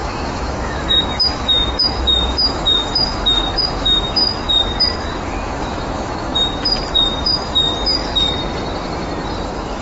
Court-St.-Étienne, Belgique - La cohue
Early on the morning, it's raining a little bit, the day is awakening slowly and birds are singing.